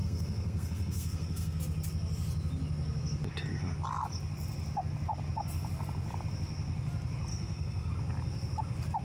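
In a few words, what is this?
hen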